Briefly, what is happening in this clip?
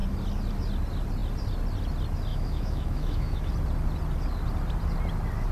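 Small birds chirping, many short high notes repeated over a steady low rumble.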